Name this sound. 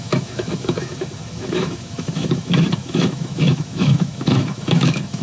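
can opener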